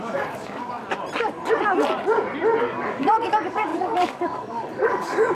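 Dobermans barking and yipping in quick, repeated short calls, over the talk of people around them.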